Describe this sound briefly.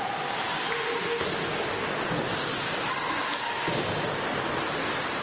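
Ice hockey game sound in an indoor rink: a steady loud din with a few sharp clacks.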